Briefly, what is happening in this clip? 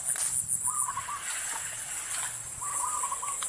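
Steady high-pitched drone of insects in the grass.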